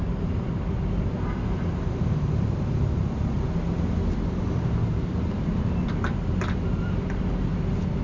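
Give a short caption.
Steady low rumble of city traffic.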